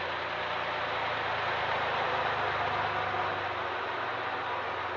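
Twin six-cylinder Gardner 6L3B marine diesels idling slowly, about 300 RPM, a steady engine-room din that swells slightly a couple of seconds in.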